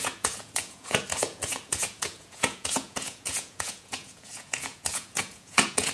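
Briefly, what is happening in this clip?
A deck of tarot cards shuffled by hand: a quick, continuous run of soft card slaps and flicks.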